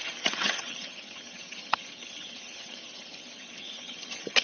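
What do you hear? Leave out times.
Rustling and crackling of grass and dry leaf litter as a mushroom is picked by hand from the forest floor, with a few sharp snaps and clicks.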